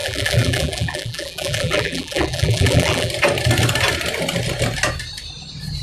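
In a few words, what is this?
sewing machine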